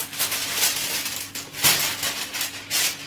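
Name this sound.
aluminium foil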